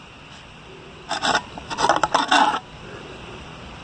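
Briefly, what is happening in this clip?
A desoldering iron's hot tip scraping and clicking against a transistor lead and solder joint on a circuit board: a few light clicks.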